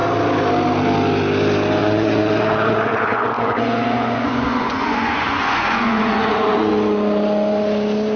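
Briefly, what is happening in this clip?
A string of performance cars driven hard past one after another, each engine revving and changing gear so its pitch climbs and falls.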